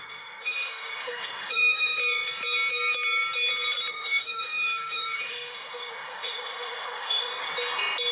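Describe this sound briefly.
Many metal sheep bells clanking and jangling irregularly as the flock moves.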